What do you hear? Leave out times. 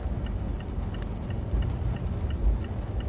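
Mazda 3 on the move, heard from inside the cabin: a steady low rumble of road and engine noise.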